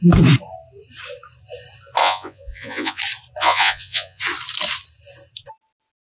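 Cardboard product boxes and plastic packaging being handled on a shop shelf. There is a sharp knock just after the start and another about two seconds in, then crinkling and rustling for a few seconds.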